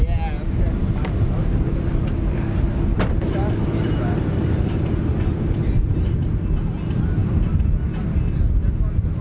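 Steady low rumble of car engines idling in a queue of cars, with laughter near the start.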